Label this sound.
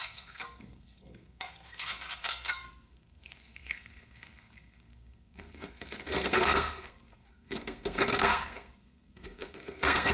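spatulas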